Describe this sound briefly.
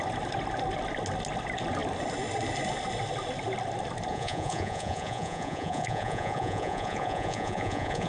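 Underwater sound picked up through a camera housing: a steady muffled rush of water.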